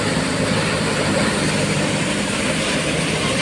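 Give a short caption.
Tractor-powered wheat thresher running at working speed: a steady, loud mechanical din of the engine's low hum and the machine's spinning drum and fan as wheat is fed in and threshed grain pours out.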